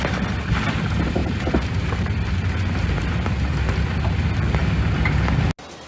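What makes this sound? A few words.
airliner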